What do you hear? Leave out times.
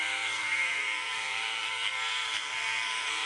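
Electric hair clippers running with a steady buzz, cutting hair over a comb.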